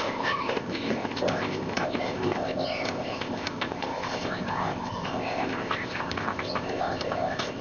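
Indistinct chatter of several people talking at once, with no clear words, and scattered sharp clicks throughout.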